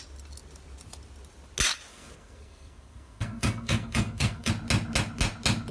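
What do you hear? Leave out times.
Small hammer tapping the pivot end of a steel pocket knife on a small anvil, peening the pivot pin over.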